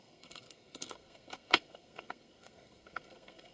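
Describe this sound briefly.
Small hand tools being handled on an aluminum heat-sink plate and hookup wire: scattered irregular clicks and taps with a few short scrapes, from pliers and wire cutters.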